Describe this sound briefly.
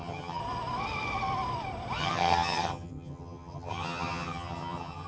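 Electric motor and gears of a scale RC crawler truck whining under load on a steep climb. The pitch rises and falls with the throttle, cuts out briefly a few times.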